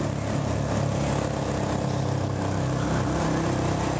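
Yamaha Fazer 250's single-cylinder engine running at a steady highway cruise under wind and road noise, its pitch rising a little about three seconds in.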